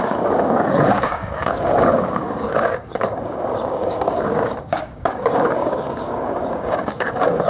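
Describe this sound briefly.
Skateboard wheels rolling and carving on the concrete walls of a bowl, a continuous gritty rolling noise broken now and then by sharp clacks of the board and trucks hitting the coping.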